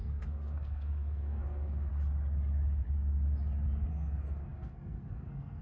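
A low, steady mechanical hum that fades about four and a half seconds in as a slightly higher hum takes over, with a few faint clicks.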